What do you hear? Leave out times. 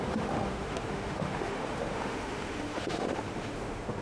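Pickup truck crawling past on a dirt trail: its tyres crunch and crackle over dirt and forest debris with many small irregular pops, over a low engine hum.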